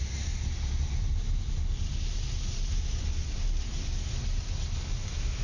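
Steady road noise heard from inside a moving car on a wet road in rain: a deep, even rumble with a hiss of rain and tyre spray over it.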